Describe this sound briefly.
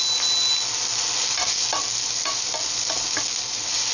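Chopped red onion sizzling in hot oil in a nonstick frying pan, with a steady hiss, while a spatula stirs it and now and then clicks and scrapes against the pan.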